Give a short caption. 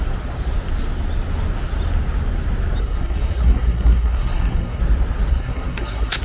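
Outdoor park ambience.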